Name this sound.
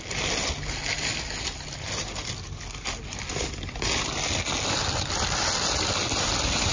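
plastic bag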